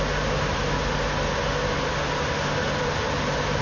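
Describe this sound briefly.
Automatic tunnel car wash machinery running: a steady rushing noise with a faint, even hum underneath that does not change.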